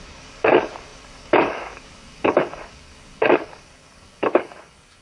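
Heavy footsteps, about one a second, growing fainter as the walker moves away: a giant's plodding steps as he leaves.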